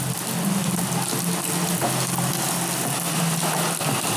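Rain falling: a steady hiss with irregular drips and taps of raindrops.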